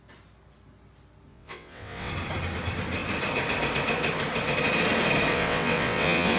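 Piaggio Ape MP550's single-cylinder two-stroke engine starting: a sharp click about one and a half seconds in, then the engine catches and runs steadily, getting louder toward the end.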